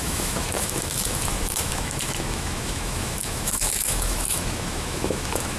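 A cat biting and chewing a sheet of dried seaweed, making soft crisp crunches that come in scattered clusters, the busiest about one and a half seconds in and around three and a half seconds in.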